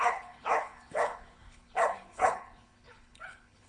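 Dog barking: five short, loud barks in the first two and a half seconds, some in quick pairs, then it stops.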